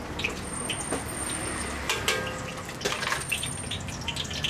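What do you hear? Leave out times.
Oil sizzling in a deep fryer, crackling with many small pops.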